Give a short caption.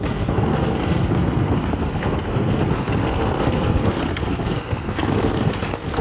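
Wind buffeting the microphone of a handlebar camera and knobby mountain-bike tyres rolling over a dirt trail on a fast descent.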